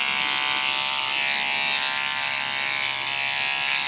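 Cordless electric beard trimmer with a length guard fitted, running with a steady buzz as it is passed through beard hair along the cheek and jaw.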